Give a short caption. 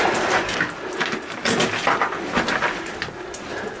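A caver crawls through a narrow rocky passage: clothing and hands scrape and rustle over rock and gravel.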